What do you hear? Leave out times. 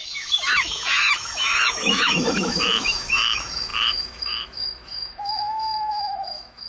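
Night-time nature sounds.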